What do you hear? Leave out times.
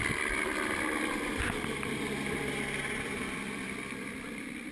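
Helicopter flying past low overhead.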